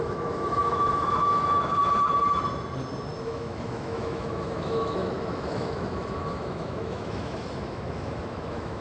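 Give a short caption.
Empty covered grain hopper cars of a freight train rolling past on steel rails, a steady rumble and clatter of wheels.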